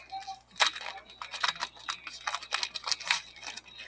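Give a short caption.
Foil trading-card pack being torn open and its wrapper crinkled and peeled apart by hand: a dense, irregular run of crackling crinkles, loudest in two spells.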